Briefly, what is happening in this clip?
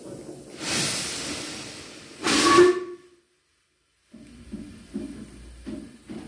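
Narrow-gauge steam locomotive letting off steam.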